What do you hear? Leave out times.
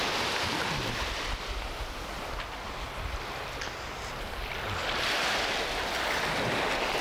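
Small sea waves breaking and washing up onto a sandy shore in a steady surf wash, with wind rumbling on the microphone now and then.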